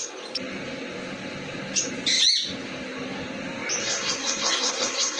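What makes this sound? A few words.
parrot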